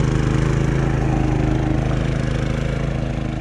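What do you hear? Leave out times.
Small walk-behind power tiller's engine running steadily at an even pitch as the machine churns through a flooded rice paddy.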